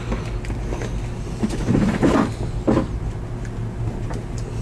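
A few knocks and thumps of cardboard trading-card boxes being handled and set down, the loudest a little over two seconds in, over a low steady hum.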